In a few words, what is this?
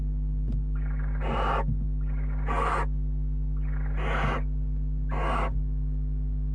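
barn owl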